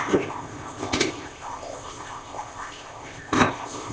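Glass mixing bowl clinking and knocking as sticky dough is mixed and a jar is handled over it: three short sharp knocks, one near the start, one about a second in and one about three and a half seconds in, with quiet handling sounds between.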